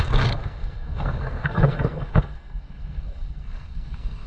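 An ocean wave breaking over a camera held in the surf: a loud rush of churning water at first, then a run of sharp splashes and crackles over the next second and a half, settling into a steady wash of surf.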